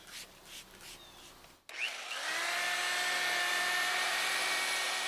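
Electric rotary buffer-polisher starting about two seconds in, its motor whine rising as it spins up and then running steady at speed.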